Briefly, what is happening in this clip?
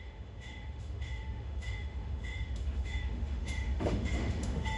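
A CSX track geometry train led by a GE B40-8 diesel locomotive passing close by.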